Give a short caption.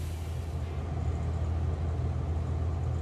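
Steady low rumbling hum with a faint hiss over it.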